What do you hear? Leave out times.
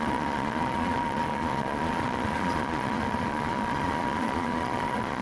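Hankyu 8000 series electric train, with Toshiba GTO-inverter drive, running steadily as a limited express. Continuous rolling noise of wheels on rail carries a steady high whine throughout.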